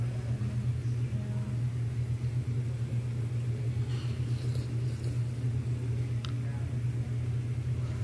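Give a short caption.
A steady, loud low rumble at a tabletop Korean barbecue grill, with faint voices in the background.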